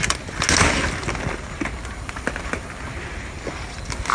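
Dry leaf litter and taro stems rustling and crackling as a hand grips black taro runners, with one sharp crackle under a second in and a few lighter clicks after it. A short call is heard near the end.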